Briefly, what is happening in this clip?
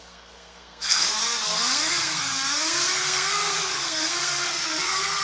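Dual-action (DA) orbital sander with 80-grit paper sanding old paint and glazing putty off a steel truck tailgate: a whine whose pitch wavers as the pad is pressed and moved over the panel.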